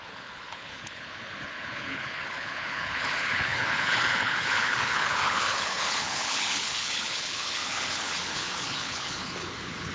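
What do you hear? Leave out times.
Cars passing on a road, a steady rush of tyre noise on the asphalt.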